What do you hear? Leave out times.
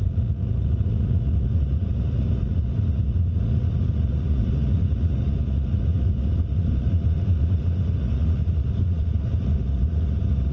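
A Cessna 172's piston engine and propeller running steadily in flight, heard from inside the cockpit.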